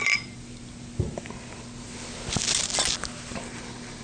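Steel pump parts and an adjustable wrench handled on a padded bench: a sharp metallic clink about a quarter second in, a dull knock about a second in, and a short run of clicks and rattles near three seconds, over a faint steady hum.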